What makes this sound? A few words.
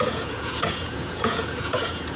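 knife sharpener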